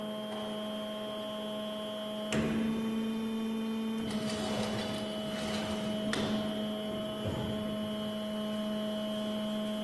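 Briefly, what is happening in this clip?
CNC mitre-cutting band saw humming steadily as its saw head swivels to a new cutting angle.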